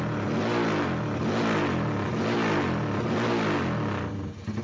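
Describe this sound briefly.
Honda Tiger's single-cylinder four-stroke engine breathing through an aftermarket Pekajaman exhaust, revved again and again while standing, each rev rising and falling.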